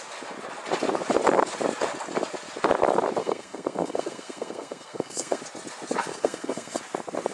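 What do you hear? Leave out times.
Indistinct voices talking in irregular bursts.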